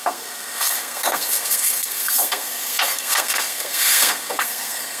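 Light metallic clicks and clinks of tools being handled, a dozen or so at uneven intervals.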